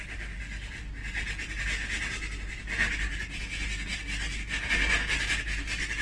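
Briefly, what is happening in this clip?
A drawing stick scratching across paper in long, continuous strokes, with a few brief pauses between them.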